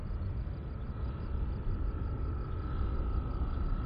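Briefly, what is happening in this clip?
Jet engines of an Airbus A320-family airliner running as it rolls along the runway.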